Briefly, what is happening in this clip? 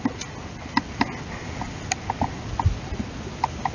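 Handheld whiteboard eraser wiped across a whiteboard, giving a scattered run of short, faint squeaks and ticks at irregular intervals.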